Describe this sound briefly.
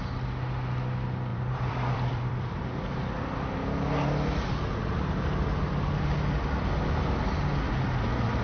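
2008 MazdaSpeed 3's turbocharged 2.3-litre four-cylinder, fitted with a Cobb SF intake, heard from inside the cabin as the car accelerates under boost.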